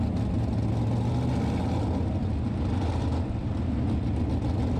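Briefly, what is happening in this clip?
Winged sprint car V8 engines heard from on board, running steadily at low rpm at parade-lap pace, with the surrounding cars' engines mixed in.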